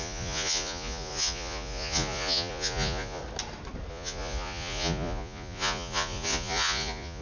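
A series of small, sharp metal clicks at irregular intervals from needle-nose pliers gripping and bending a wire hanging loop on the soldered corner of a stained-glass panel.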